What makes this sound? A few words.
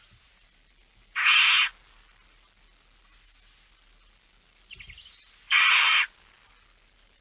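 barn owl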